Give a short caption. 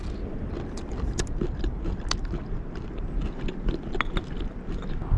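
Close-up eating sounds: chewing, with small sharp clicks and scrapes as fingers work food out of a seashell, over a low wind rumble.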